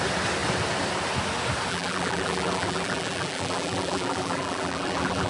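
Steady rush of falling water from a garden waterfall, an even hiss with no breaks.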